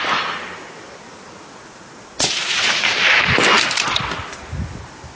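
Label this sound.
rifle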